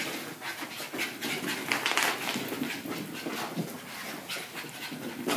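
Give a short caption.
Small dogs panting and scuffling as they chase each other at play.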